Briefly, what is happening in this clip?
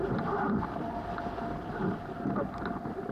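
Rushing airflow over a hang glider in flight, buffeting a wing-mounted camera's microphone, with a steady faint tone running under it. Occasional short knocks break through.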